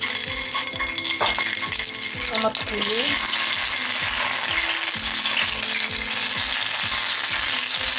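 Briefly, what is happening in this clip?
Whole shallots sizzling in hot oil in a frying pan, a dense hiss full of fine crackles.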